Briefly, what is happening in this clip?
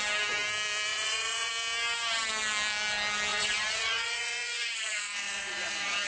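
Small model-airplane engine of a control-line plane running flat out with a high, buzzing note. Its pitch and loudness swell and sag in a slow repeating cycle as the plane circles the pilot on its lines.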